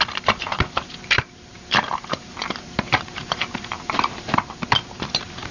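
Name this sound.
bricklaying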